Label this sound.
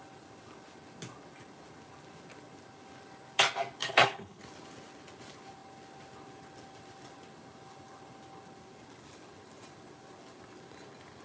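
jar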